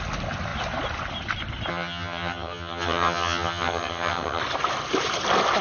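Water and mud splashing irregularly as people wade through a shallow flooded rice paddy and grope in it by hand for fish.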